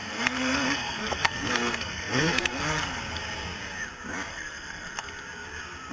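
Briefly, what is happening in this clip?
2000 Yamaha YZ250's two-stroke single-cylinder engine revving hard, its pitch repeatedly rising and falling with the throttle and gear changes, with a few short knocks.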